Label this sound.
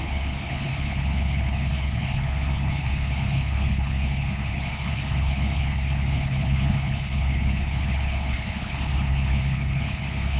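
boat engine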